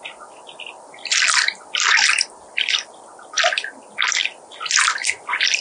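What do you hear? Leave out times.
Small lake waves lapping at the shore: short, irregular splashes and sloshes, sometimes in quick clusters, with brief gaps between.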